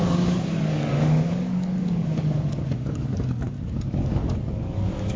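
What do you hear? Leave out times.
Engine of an off-road race vehicle running and revving on a dirt course, its pitch rising and falling.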